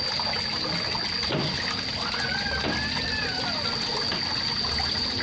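Water running and trickling into a fish pond. Two sharp clicks cut through it, the louder one about one and a half seconds in, the other about a second later.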